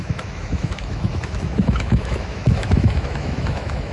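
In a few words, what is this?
horse hooves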